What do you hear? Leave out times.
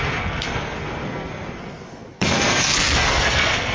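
Aerial firework shells bursting.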